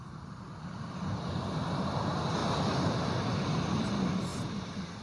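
Ocean-wave nature sound playing from a white noise machine's small speaker: a rushing hiss that swells to a peak about two and a half seconds in and then ebbs away, like one wave coming in.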